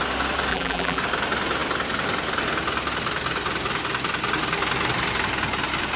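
Heavy diesel machinery engine running steadily, a constant low rumble with no change in speed.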